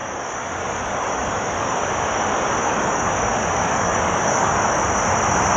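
A broad rushing noise of an aircraft overhead, growing gradually louder, over a steady high-pitched drone of insects.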